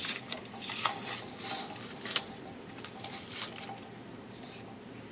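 Blue painter's tape being peeled off a metal amplifier chassis and crumpled by hand, giving an irregular crinkling with scattered small sharp ticks.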